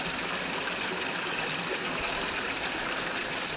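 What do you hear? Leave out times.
Steady rushing noise like a running stream, even throughout with no distinct events.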